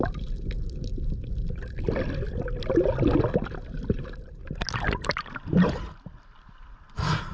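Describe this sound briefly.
Water gurgling and bubbling against an action camera held underwater, muffled and continuous.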